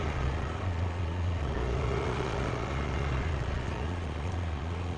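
Yamaha Mio Aerox 155 scooter's single-cylinder engine running steadily while riding, under a steady rush of road and wind noise.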